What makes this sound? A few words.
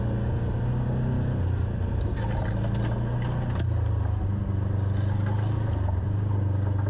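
UTV engine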